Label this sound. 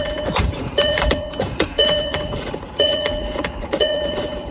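car chime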